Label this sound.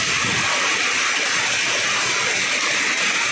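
rain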